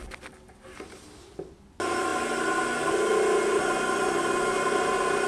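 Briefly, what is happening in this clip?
Milling machine spindle drilling a small hole in an aluminium part.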